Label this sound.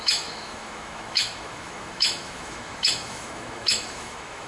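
woodpecker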